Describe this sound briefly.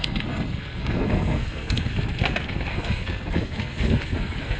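Wind buffeting a chest-mounted action camera's microphone while a mountain bike rolls over dry, dusty dirt trail. Under the wind there is a low tyre rumble and frequent short clicks and rattles from the bike.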